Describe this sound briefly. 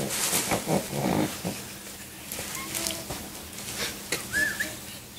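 Tibetan Spaniel grumbling low with its head inside a paper gift bag, with faint crinkling of paper and tissue as it noses about.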